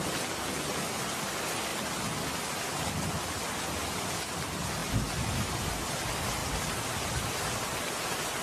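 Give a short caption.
Heavy rain falling steadily in a thunderstorm.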